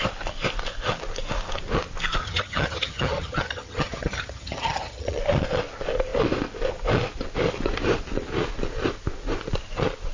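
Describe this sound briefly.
Close-miked biting and chewing of matcha-dusted foam ice: a continuous run of quick, crisp crunches as the aerated ice is bitten and chewed.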